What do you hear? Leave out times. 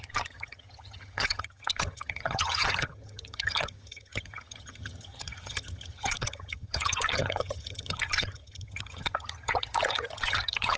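Sea water sloshing and gurgling around a camera in a waterproof casing as it moves just under and through the surface, with irregular splashes and sharp clicks.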